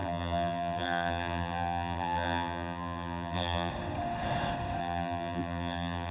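Escalator running: a steady low mechanical drone with faint high tones coming and going. A short low thump near the end.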